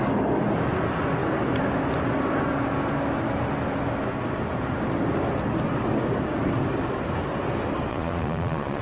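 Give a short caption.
Metra bilevel commuter train passing a road grade crossing while the crossing bell rings in a rapid even rhythm.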